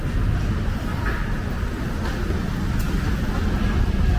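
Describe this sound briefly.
Busy city-street ambience: car engines running and traffic moving slowly along a narrow street, with people's voices in the background.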